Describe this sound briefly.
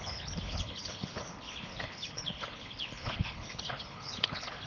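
Horse's hoofbeats as it trots under a rider on a sand arena: a run of soft, irregular hoof strikes.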